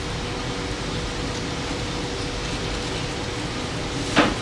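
Steady hum of kitchen machinery with a faint constant tone, and one short knock about four seconds in.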